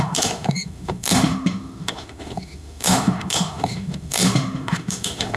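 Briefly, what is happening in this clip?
The igniter and trip finger of a Nelson Brothers hit-and-miss engine being snapped by hand.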